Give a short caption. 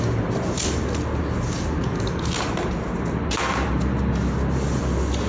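Scattered sharp clicks and taps at irregular intervals, two of them much louder than the rest, over a steady low hum.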